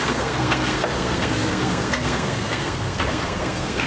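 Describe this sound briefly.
Egg mixture sizzling and steaming on a large flat street-food griddle (tawa), with a flat spatula scraping and clicking against the griddle surface again and again as it is worked.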